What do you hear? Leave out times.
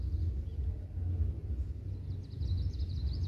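Outdoor background noise.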